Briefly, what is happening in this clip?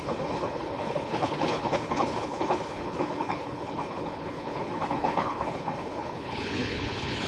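Indian Railways express coach running fast on the rails, its wheels clattering over the rail joints, heard from the open doorway.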